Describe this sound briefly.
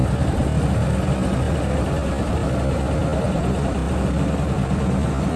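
Busy market-street ambience dominated by the steady engine noise of traffic running nearby.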